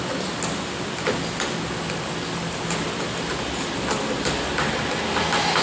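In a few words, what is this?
screwdriver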